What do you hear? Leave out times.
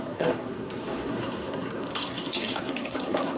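Scattered knocks, clinks and scrapes of a stainless steel mixing bowl, an aluminium pan and the plastic food processor bowl as salsa is scraped and tipped from one to the other.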